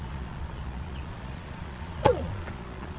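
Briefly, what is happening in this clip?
Tennis racket striking the ball on a flat serve.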